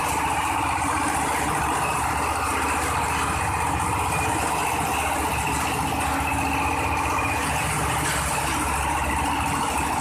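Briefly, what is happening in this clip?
Coconut-husk decorticator running under load: its single-cylinder diesel engine and spinning beater drum make a loud, steady mechanical din as husks are shredded into fibre.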